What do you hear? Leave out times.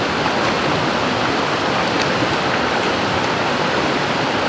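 Shallow rocky stream running over boulders and riffles: a steady rush of flowing water.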